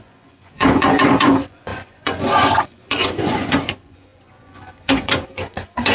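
Metal spatula scraping and knocking against a kadai while stirring chicken and potatoes in a watery curry, in several bursts of rapid scrapes and clicks with short pauses between.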